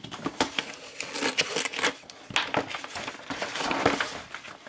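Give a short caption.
Plastic wrapping crinkling and tearing and cardboard packaging being handled and slid about: irregular rustles and scrapes with occasional sharp clicks.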